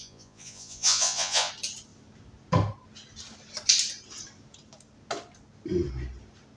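Kitchen knife slicing an onion into julienne strips on a cutting board: irregular sharp knife strokes and scrapes, with a duller knock near the end.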